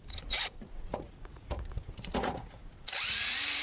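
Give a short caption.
Cordless drill driving self-tapping sheet-metal screws through a roof vent's flange into a van's sheet-metal roof. A few short bursts come first.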